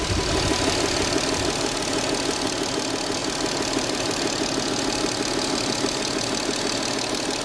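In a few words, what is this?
ratchet wrench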